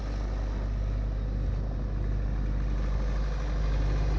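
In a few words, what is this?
skid-steer engine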